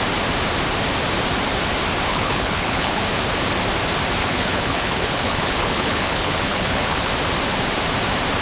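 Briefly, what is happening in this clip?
Steady hiss of TV static (white noise), even and unchanging, brightest in the high end.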